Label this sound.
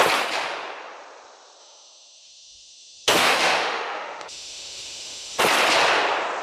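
pistol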